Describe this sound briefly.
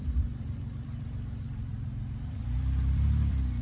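A minivan's engine revving up and down as the van works its way through deep snow, its wheels spinning and throwing snow.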